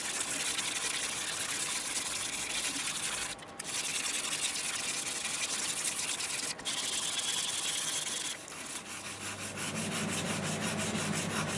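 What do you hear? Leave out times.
Hand-sanding the flat of a hardened steel nakiri blade with abrasive paper.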